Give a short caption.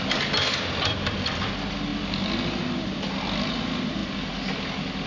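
Bobcat skid-steer loader's engine running under load, its pitch rising and falling as the loader works, with several sharp knocks.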